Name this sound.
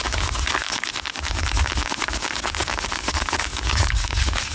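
plastic wrapper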